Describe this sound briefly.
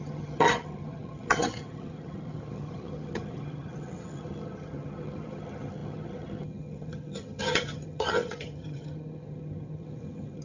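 Stainless-steel bowl and utensils clinking against a glass serving plate while rice and dal are plated.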